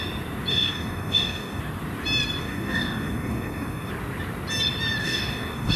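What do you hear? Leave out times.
A bird calling.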